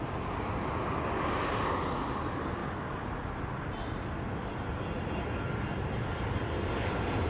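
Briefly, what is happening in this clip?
Jet engines of an Emirates Boeing 777-300 on final approach.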